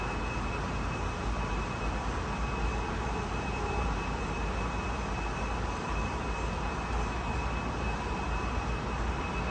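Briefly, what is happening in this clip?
Interior running noise of a Honolulu Skyline metro train in motion: a steady rumble of the car rolling along the guideway, with a steady high tone running through it.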